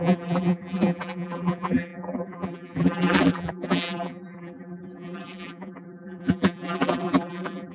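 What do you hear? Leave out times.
Scissors scraping and cutting along a cardboard box to open it: an uneven run of scratches and clicks.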